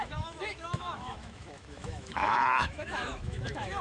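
Voices shouting across a soccer pitch during play, with one loud, drawn-out yell about two and a half seconds in.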